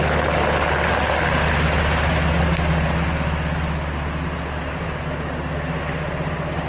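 A UH-60 Black Hawk medevac helicopter flies past. Its rotor and engine are loud at first, drop suddenly just after the start, then settle into a steady low hum that slowly fades as it climbs away. Near the end the hum cuts off abruptly, leaving only faint knocks.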